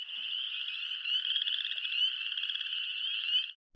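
A dense chorus of high, fast-trilling animal calls that goes on unbroken, then cuts off suddenly just before the end.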